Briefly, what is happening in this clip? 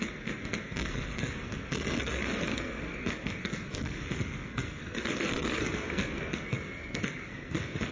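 Aerial fireworks display: a dense, unbroken barrage of shell bursts and crackling, with a few faint whistles rising through it.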